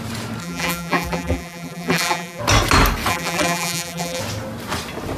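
Knocks and clunks from handling a gaming-chair seat with its metal underframe as it is lifted and shifted during assembly: about half a dozen sharp knocks spread out, the loudest pair about two and a half seconds in with a low thud.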